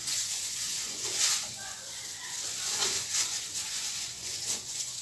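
Thin plastic food-prep gloves crinkling and the flatbread wrap rustling and scuffing against the aluminium pan as it is pressed and turned, in uneven bursts.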